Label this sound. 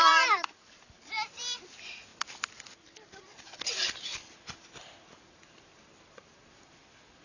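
child voice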